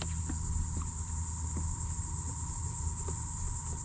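Steady, high-pitched chorus of insects buzzing in mangrove scrub, with a low steady rumble underneath and a few faint scattered ticks.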